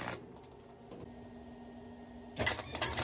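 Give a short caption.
Wire-feed welder laying tack welds on the steel of a truck cab roof: three bursts of crackling arc.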